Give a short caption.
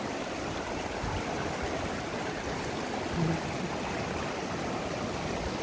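Shallow rocky river rushing steadily over stones and riffles.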